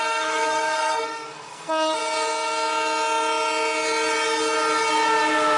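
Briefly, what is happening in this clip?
Indian Railways locomotive horn sounding two long steady blasts as the train approaches.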